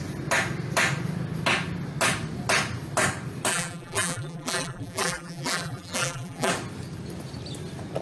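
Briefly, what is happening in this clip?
Hammer blows on the wooden eave timbers of a tiled roof as the overhang is taken apart.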